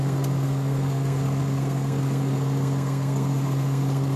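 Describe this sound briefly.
Robinson R44 Raven II helicopter's six-cylinder Lycoming piston engine and rotor running steadily on the ground, heard from inside the cabin as a loud, even hum.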